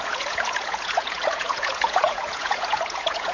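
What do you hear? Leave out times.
Water trickling and bubbling steadily, a dense patter of small quick bubbling sounds; it starts and stops abruptly.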